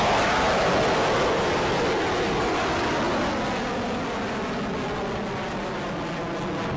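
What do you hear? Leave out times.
Rocket Lab Electron's first stage, its nine Rutherford engines, at liftoff and climb-out.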